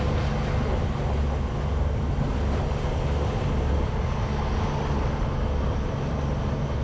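Sailboat's engine running steadily under way, a continuous low rumble with a haze of wind and water noise.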